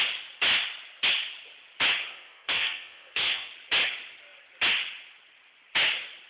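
Firecrackers going off one after another: about ten loud, sharp bangs spaced roughly half a second to a second apart, each trailing off in a short echo.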